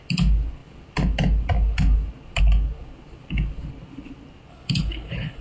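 Computer mouse clicks: about half a dozen faint, sharp clicks at irregular spacing, each with a dull knock on the desk beneath it.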